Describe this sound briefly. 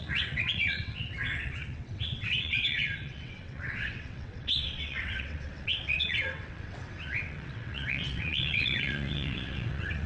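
A caged songbird singing in short bursts of quick chirping phrases, repeated with brief pauses, over a low background rumble.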